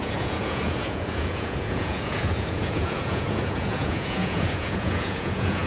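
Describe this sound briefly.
Freight train rolling past fast and close: a steady rumble of steel wheels on rail, with a constant rapid clatter as the boxcars and tank cars run over the track.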